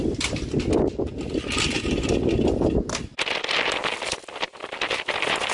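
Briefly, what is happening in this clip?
Clatter and knocks of a steel-mesh garden cart and a plywood board being moved into place, over a low rumble.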